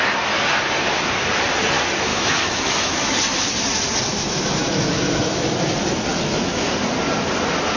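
Jet airliner flying low overhead, its loud engine noise building to a peak around the middle as it passes and easing slightly near the end.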